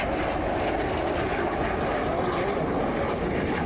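Jet engines of the Red Arrows' BAE Hawk T1 jets making a steady rushing noise as the formation flies past.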